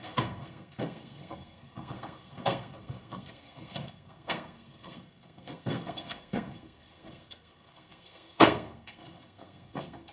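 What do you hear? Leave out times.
Irregular knocks, clicks and short clatters of objects being handled and set down on a wooden workbench.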